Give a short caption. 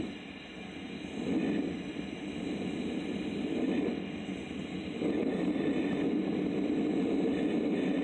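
Propane burner of a Devil Forge melting furnace running, a loud steady rush that the owner likens to a jet engine.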